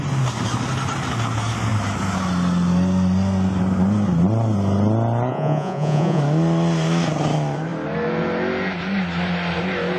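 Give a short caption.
Rally car engines revving hard, the pitch climbing and dropping again and again with gear changes and lifts as a car approaches and slides past.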